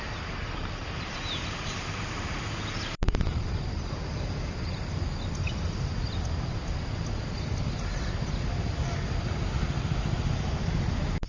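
Steady outdoor background noise, with a sudden loud burst about two and a half seconds in that fades away over about a second.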